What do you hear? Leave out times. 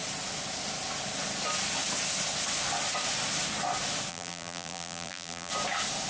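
Food sizzling as it fries.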